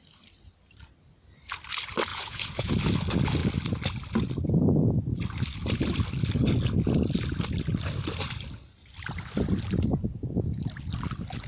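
Splashing and sloshing of legs wading through shallow muddy water, in uneven bursts starting about a second in, with a brief lull shortly before the end.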